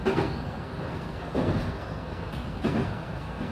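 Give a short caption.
Electric commuter train running at steady speed, heard from inside the front car.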